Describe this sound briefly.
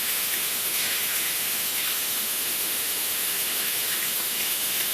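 Tap water running hard from a flexible hose into a stainless bowl of water, churning around a fish head being rinsed.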